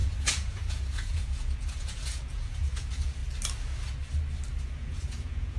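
A few faint, sharp light clicks, spaced irregularly over a low steady hum.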